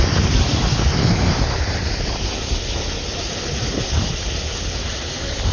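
Wind buffeting a phone's microphone: an uneven low rumble that rises and falls in gusts, over a steady hiss.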